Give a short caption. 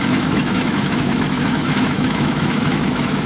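A few faint clicks in near silence.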